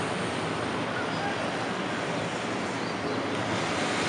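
Steady wind noise on the microphone over a distant outdoor hum of road traffic.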